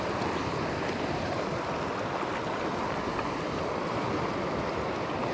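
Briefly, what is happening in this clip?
River water rushing steadily over a stony bed, an even, unbroken sound.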